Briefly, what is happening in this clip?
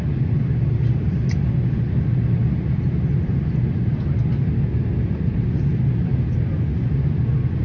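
Steady cabin noise inside a jet airliner descending to land: a constant low rumble of the engines and airflow past the fuselage, with an even hiss above it.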